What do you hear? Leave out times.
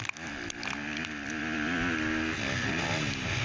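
Onboard sound of a Honda CRF250R motocross bike's 250 cc four-stroke single-cylinder engine, revving up and down over and over as the rider accelerates, shifts and backs off through the corners. Wind rushes past the microphone, and sharp knocks come from the bike hitting the rutted track.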